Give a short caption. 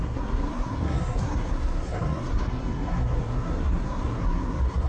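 Electric tram running along its rails, heard from inside the passenger cabin: a steady low rumble of wheels and motors with a faint steady whine at times.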